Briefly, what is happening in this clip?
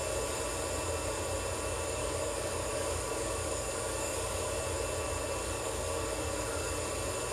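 Steady drone and hiss of an animal-care incubator running, used for warming, humidifying and oxygen therapy.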